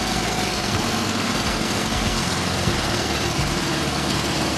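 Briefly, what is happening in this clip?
Single-cylinder air-cooled diesel engine of a walk-behind tractor idling steadily.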